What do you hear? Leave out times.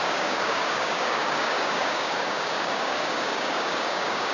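River water rushing over shallow rapids.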